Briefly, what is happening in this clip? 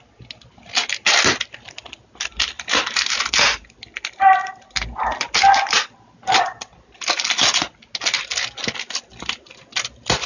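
Cardboard parcel being torn open by hand: packing tape and cardboard ripping in irregular bursts, with crinkling between the rips.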